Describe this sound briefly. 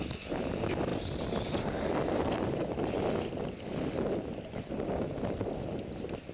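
Wind buffeting an open-air camera microphone: a loud, uneven rumble that rises and falls in gusts.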